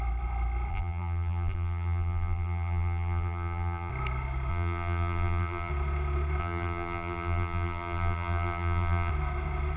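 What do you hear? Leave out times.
Honda 250cc quad bike's single-cylinder four-stroke engine running steadily at a cruising pace.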